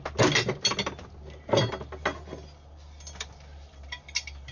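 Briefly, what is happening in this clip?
Metal wrench clinking and clicking against the steel bolt and hold-down bracket of a vehicle battery as the bolt is undone by hand, in irregular sharp metallic clinks.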